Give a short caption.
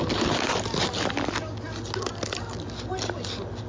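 Rustling and crinkling from close handling and movement, with scattered clicks over a steady low hum.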